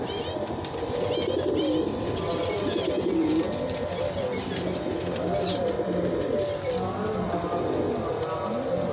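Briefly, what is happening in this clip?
Fantail pigeons cooing, many overlapping coos from the displaying birds, with high bird chirping over them.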